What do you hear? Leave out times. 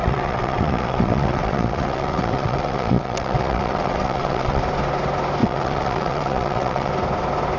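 An engine running steadily with a constant low hum, broken by scattered knocks and thumps.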